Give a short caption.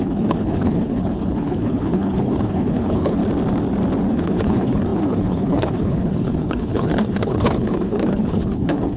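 Steady rumbling travel noise with wind on the microphone and scattered small clicks and ticks, the sound of moving along a trail.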